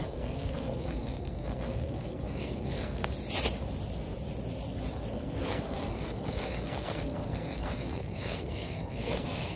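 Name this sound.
clothing rub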